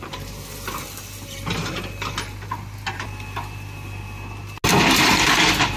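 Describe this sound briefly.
JCB 3DX backhoe loader's diesel engine running steadily while its backhoe bucket scrapes and knocks against the ground, with scattered clanks.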